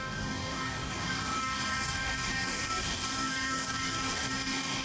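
Raptor nitro RC helicopter running in flight: a steady high whine from its glow engine and rotors, with many overtones. It grows louder about one and a half seconds in.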